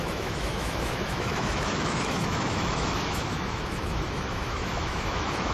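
Sea surf washing over a rocky shore, a steady rush of water with one wave breaking louder about two seconds in.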